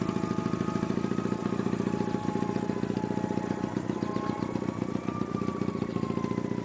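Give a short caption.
1971 Honda CB175's parallel-twin engine idling steadily.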